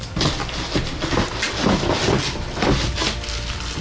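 Packaging wrap rustling and crinkling in irregular short crackles, with a few light knocks, as wrapped accessory parts are handled and lifted out of a cardboard box.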